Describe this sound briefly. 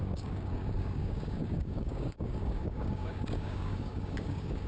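Wind buffeting the microphone and water rushing along the hull of a sailing yacht under way, over a steady low hum.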